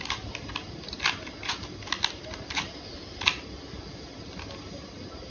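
Plastic clicks and clacks of a 2x2 puzzle cube being turned by hand: about eight sharp clicks at uneven spacing, roughly one every half second, for the first three and a half seconds, then one more near the end.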